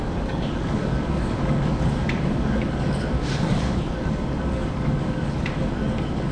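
Meat-packaging line machinery and conveyors running: a steady mechanical hum and rumble with a few faint clicks.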